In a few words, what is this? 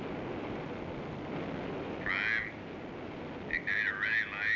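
radio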